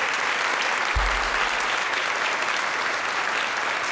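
Audience applauding: many people clapping steadily in an auditorium.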